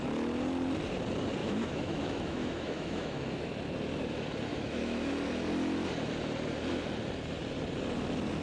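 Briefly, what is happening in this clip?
Dirt bike engine running steadily under way.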